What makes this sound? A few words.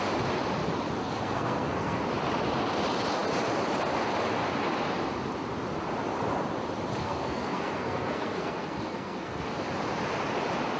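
sea waves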